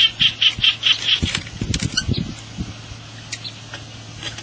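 Rustling and low thumps of dry grass and a woven bag as a caught swamp eel is handled, with a quick run of high chirps, about five a second, in the first second or so.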